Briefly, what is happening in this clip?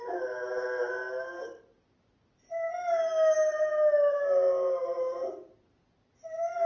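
A labradoodle howling over and over, about eight long wavering howls that each slide down in pitch, with short breaks between. This is the lonely howling of a dog left home alone.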